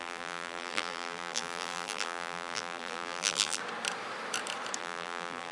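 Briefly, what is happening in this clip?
Hard plastic parts of a Robots in Disguise Optimus Prime transforming toy clicking and rattling as they are turned and snapped into place by hand.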